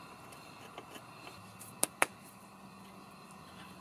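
Campfire crackling: scattered faint ticks and two sharp pops about a fifth of a second apart, about two seconds in.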